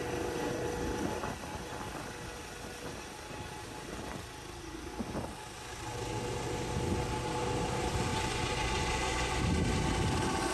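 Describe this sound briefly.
Airbus EC135 police helicopter's turbines and rotor running at full power as it lifts off and climbs away, a steady whine over the rotor noise.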